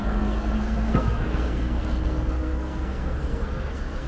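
Steady low rumble of city traffic, with a vehicle engine's even hum.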